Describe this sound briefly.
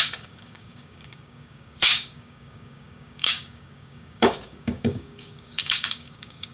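Sharp metallic clicks of SIG Sauer P226 pistols being worked by hand: slides racked, hammers cocked and dropped in dry-fire to feel the single-action trigger.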